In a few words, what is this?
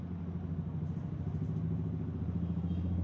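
motor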